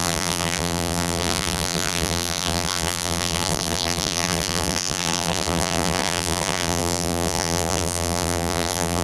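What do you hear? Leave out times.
Land hermit crabs crawling over coconut palm leaves close up: irregular rustling and crackling, in waves of louder activity, with scattered sharp clicks, over a steady low hum.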